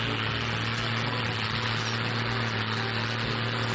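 Large tractor engine running steadily under load while pulling a square baler: an even, unbroken hum with a low drone.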